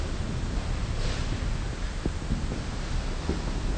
essen, hohe domkirche, inside church
inside the church hall. Some steps and silent whispers of the visitors, a door in the overall silence of the place.
Projekt - Stadtklang//: Hörorte - topographic field recordings and social ambiences
Kulturpfad Essen - topographic field recordings and social ambiences
Essen, Germany, 31 May 2011